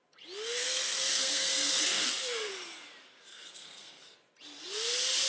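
Electric balloon inflator blowing air into a latex balloon: the motor whirs up to a steady pitch with a strong rush of air for about two seconds, then winds down. A second burst starts near the end.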